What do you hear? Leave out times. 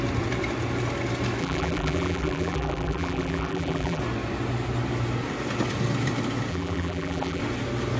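New Holland Workmaster 75 tractor's diesel engine running steadily under load while its rear box blade drags across the driveway, scraping and crunching gravel.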